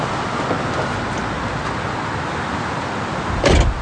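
A person climbing out of a two-door coupe's back seat, over a steady hiss of outdoor background noise. About three and a half seconds in comes a sudden loud thump and rush of noise.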